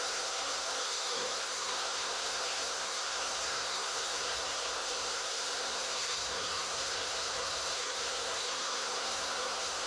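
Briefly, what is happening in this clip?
Electric drill with a wire brush running steadily: a constant motor whine with a hiss.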